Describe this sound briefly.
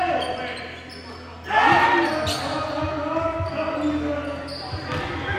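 Basketballs bouncing on a hardwood gym floor, with voices echoing through the large hall.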